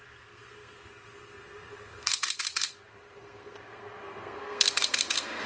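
Camera shutter firing in two rapid bursts of about six clicks each, continuous shooting, a little over two seconds apart. In the second half a rush of noise swells, then fades near the end.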